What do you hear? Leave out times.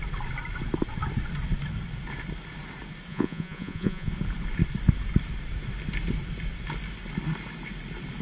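Underwater sound picked up by a camera in its waterproof housing: a dull, steady rumble of water moving past, with scattered clicks.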